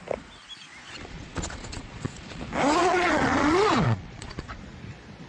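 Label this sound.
zipper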